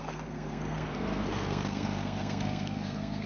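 Small truck's engine running on the road close by, its note stepping up and getting louder about a second in.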